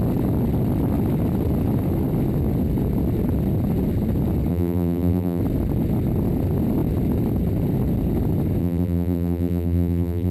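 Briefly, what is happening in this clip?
Steady rush of airflow and engine noise from a plane in flight, picked up by a camera taped to the outside of its belly.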